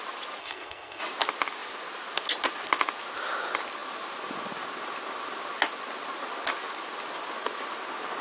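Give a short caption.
Irregular sharp little plastic clicks and taps as fingertips and fingernails work the black flip-up latch of a laptop keyboard's ribbon-cable connector, to release the cable.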